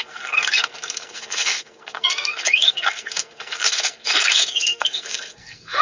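Gift wrapping paper being torn and rustled, with short bursts of crinkling. A child's excited squeals rise in pitch, and near the end there is a longer rising squeal.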